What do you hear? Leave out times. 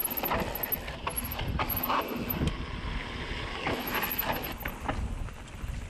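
Mountain bike rolling fast down a bare rock slab: tyre rumble over the rock with chain and frame rattle and several sharp knocks, and wind rushing over the helmet-mounted microphone.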